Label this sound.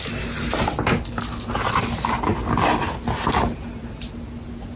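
book pages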